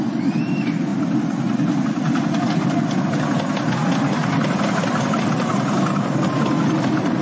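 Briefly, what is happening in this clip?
Miniature railway passenger train running past: a steady rumble of the loaded carriages.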